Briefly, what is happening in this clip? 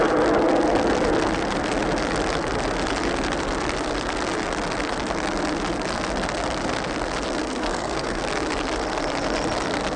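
Twin-engine jet airliner climbing away after takeoff.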